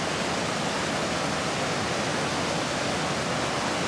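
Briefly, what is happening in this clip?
Steady rush of a small waterfall pouring into a pool.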